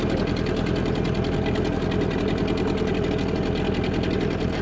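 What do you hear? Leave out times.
Motorboat engine running steadily while the boat moves along the river.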